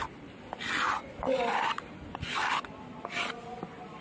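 Ground mustard paste being scraped and rubbed across a sil-batta grinding stone, in about five short rasping strokes roughly a second apart, with a sharp knock about one and a half seconds in.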